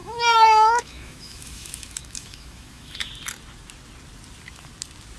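Bengal kitten giving one loud meow under a second long, rising in pitch at the onset then held steady, about half a second in, followed by a few faint clicks.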